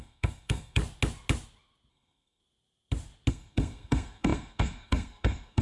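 Hammer driving nails into cedar siding: a quick run of about six blows, a pause of about a second and a half, then about ten more, at roughly three to four blows a second.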